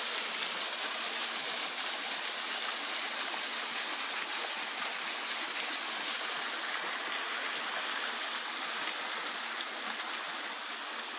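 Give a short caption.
Decorative fountain running: thin vertical jets and dome-shaped water-bell nozzles splashing into a tiled pool, a steady hiss of falling water.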